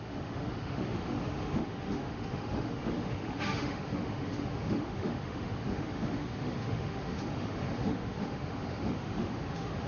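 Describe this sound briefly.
CC 201 diesel-electric locomotive running as it rolls slowly along the track, its engine and wheels on the rails making a steady rumble.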